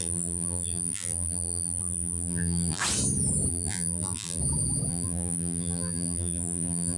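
Insects giving a faint, steady high-pitched drone, with four sharp clicks through the first half.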